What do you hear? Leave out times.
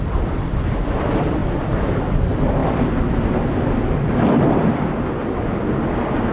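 Jet engine noise from US Navy Blue Angels F/A-18 Super Hornets in an air show display, loud and rising and falling as they pass.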